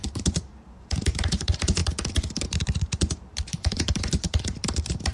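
Rapid typing on a computer keyboard, a quick run of key clicks that pauses briefly about half a second in and again about two-thirds of the way through.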